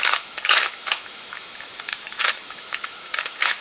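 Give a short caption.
Plastic Rubik's Cube layers being twisted by hand while it is solved: sharp clicks and clacks at an irregular pace, singly or two or three in quick succession.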